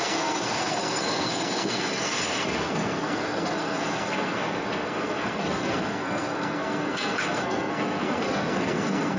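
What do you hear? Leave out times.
KiHa 110 diesel railcar running, heard from inside the car at the front.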